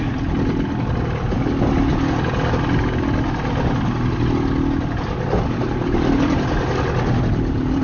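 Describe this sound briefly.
Boat's outboard motor running steadily in reverse to hold the boat against a fast drift, with wind buffeting the microphone.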